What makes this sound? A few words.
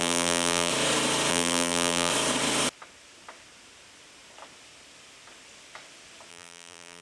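sawmill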